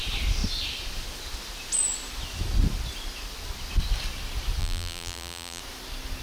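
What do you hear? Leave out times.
Songbirds singing in a forest, in several phrases.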